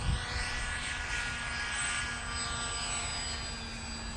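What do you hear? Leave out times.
Motors of a three-plane RC formation jet running with a steady, pitched whine during a low, slow fly-by. The sound swells and sweeps as the model passes close.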